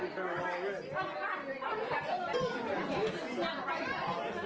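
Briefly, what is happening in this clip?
Many people talking over one another in a room: steady, indistinct overlapping chatter with no single voice standing out.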